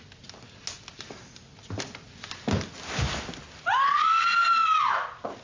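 A woman screams in fright: one high shriek of about a second and a half, starting about four seconds in. It is preceded by a few soft knocks and a dull thud.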